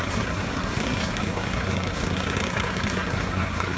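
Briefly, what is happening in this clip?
Fast passenger ferry's engines running at low speed as it manoeuvres in to berth.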